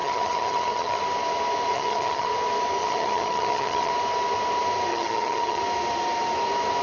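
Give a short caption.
Hair dryer running steadily with a high whine, blowing hot air onto a phone's back glass to soften the tape adhesive.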